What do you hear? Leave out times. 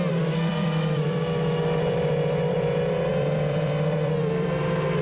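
FPV racing quadcopter's brushless motors and propellers whining in flight, the pitch rising and falling with throttle.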